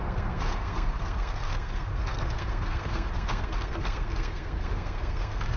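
Riding noise from a moving bicycle: wind buffeting the microphone as a steady low rumble, with tyre hiss and irregular clicks and rattles from the bike.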